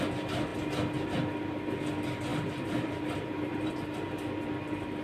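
Cold boiled potato being grated on a handheld grater over a bowl: repeated rasping strokes, about three a second.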